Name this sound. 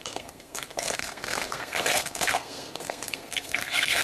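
plastic wrapper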